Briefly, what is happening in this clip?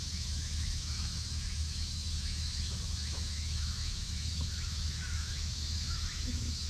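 Outdoor ambience: small birds chirp again and again in short calls over a steady high hiss and a low rumble.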